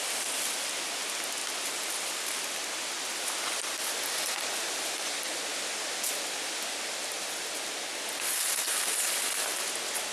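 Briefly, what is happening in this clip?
Steady outdoor hiss with a few short scratches.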